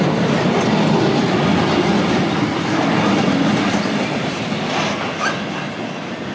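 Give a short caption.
Freight train of open box wagons running past at close range, its wheels rumbling and clattering over the rail joints with a few brief squeals.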